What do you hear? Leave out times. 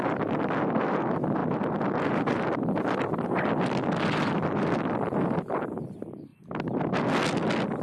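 Wind blowing hard across the microphone in loud gusts, with several brief lulls.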